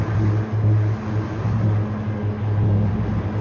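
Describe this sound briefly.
Grasshopper 125V61 zero-turn riding mower running while cutting grass: a steady low engine drone that holds one pitch.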